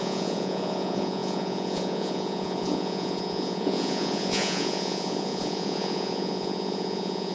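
Industrial microwave tunnel dryer for shrimp running: a steady machine hum with a thin high whine over it, and a short sharp noise about four and a half seconds in.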